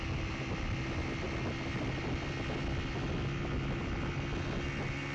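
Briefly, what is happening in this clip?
Car engine and road noise heard from inside the cabin while driving at speed: a loud, steady drone with a faint whine whose pitch creeps slowly upward.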